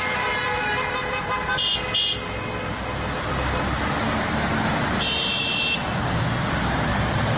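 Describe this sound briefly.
Heavy highway traffic passing below, a steady wash of tyre and engine noise, with vehicle horns honking.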